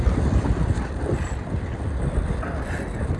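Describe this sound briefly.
Wind buffeting the microphone in a dense low rumble, over the wash of waves around a small boat.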